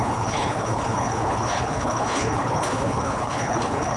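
A steady high-pitched insect trill, over a low hum and a few faint scattered clicks.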